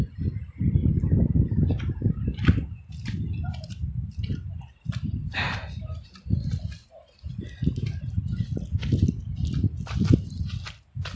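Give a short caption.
Wind buffeting the phone's microphone in gusts during a snowstorm: a low rumble that cuts out briefly several times, with scattered faint clicks.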